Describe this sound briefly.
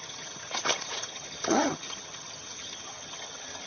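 Steady, high-pitched chorus of insects in a summer field at dusk.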